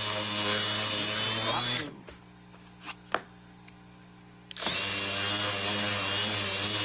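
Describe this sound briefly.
DeWalt random orbital sander running steadily with a high whine as it sands a small thin board.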